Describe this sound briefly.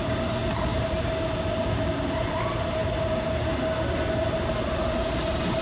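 Taipei Metro C321 train departing a station.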